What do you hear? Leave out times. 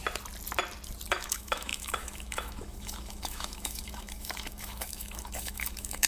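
Siberian husky lapping raw egg from a small glass dish: a steady run of wet licks, with the tongue and nose now and then knocking the glass.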